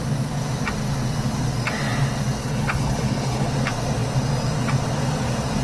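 A regular ticking, one short tick about every second, over a steady low hum.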